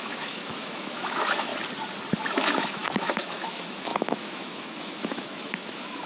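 Shallow water sloshing and splashing as legs wade through a flooded paddy field. A few sharp clicks come about three and four seconds in.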